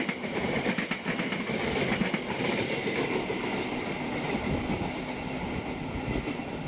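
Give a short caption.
Passenger coaches of KA Lodaya running through the station without stopping, on the track right alongside: wheels clattering in quick clicks over the rail joints under a steady high ringing.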